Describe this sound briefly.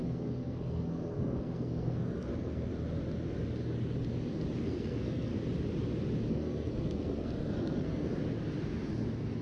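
Wind rumbling on the microphone over ocean surf.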